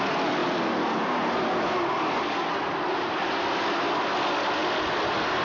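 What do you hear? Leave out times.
Racing pickup trucks' engines running hard as they lap the oval, a loud continuous drone whose pitch rises and falls as the trucks accelerate and pass.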